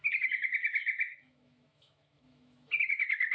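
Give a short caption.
Yellow-vented bulbul (trucukan) singing.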